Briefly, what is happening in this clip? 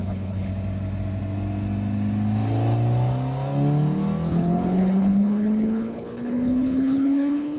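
Superbike inline-four engine pulling hard in fourth gear on a dyno.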